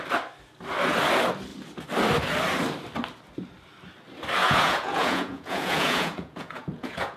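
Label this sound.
trowel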